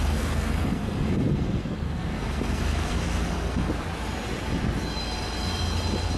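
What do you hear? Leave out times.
ADK/ADB class diesel multiple unit running away up a gradient, its engine a steady low drone.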